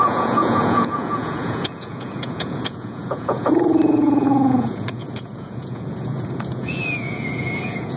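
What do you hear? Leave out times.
Puppies' paws pattering and rustling through dry leaf litter and mulch.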